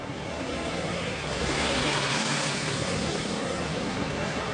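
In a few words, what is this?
engine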